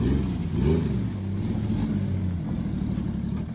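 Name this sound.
car engine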